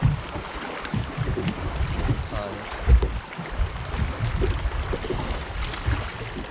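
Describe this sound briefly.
Wind rumbling on the microphone and water lapping against a bass boat's hull, with scattered knocks and thumps on the boat.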